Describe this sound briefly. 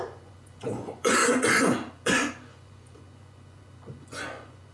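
A man coughing and clearing his throat.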